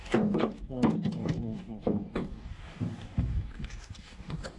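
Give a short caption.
Handling noise from a tangled nylon gill net being pulled and cut away from a fish in an aluminium boat: rustling with scattered knocks. Wind rumbles on the microphone throughout, and a few brief low-voiced mutterings come in.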